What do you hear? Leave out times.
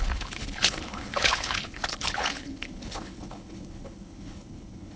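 Hands sloshing and splashing in a basin of muddy water while a soaked block of pure sand crumbles apart in it, with uneven splashes and trickles.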